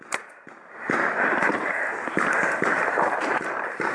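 A paintball marker fires once just after the start, then from about a second in hurried footsteps crunch and rustle through deep dry leaf litter.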